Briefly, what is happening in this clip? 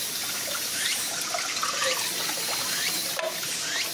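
Water trickling from a bamboo spout (kakei) into a small pond.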